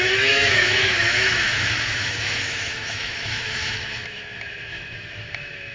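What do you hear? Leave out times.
2002 Yamaha SX Viper snowmobile's two-stroke triple engine running on the move, its pitch rising and falling as the throttle opens and eases off several times. It is loudest.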